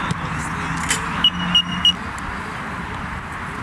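Football passing drill: a few sharp ball kicks over a steady background hum and noise. About one and a half seconds in come three short, high beeps in quick succession.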